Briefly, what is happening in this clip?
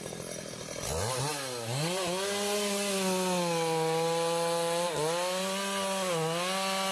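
Two-stroke chainsaw cutting into a teak trunk near its base.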